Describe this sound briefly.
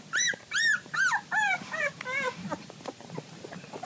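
Two-week-old Bouvier puppies squeaking and whimpering in short, high-pitched squeals that rise and fall in pitch.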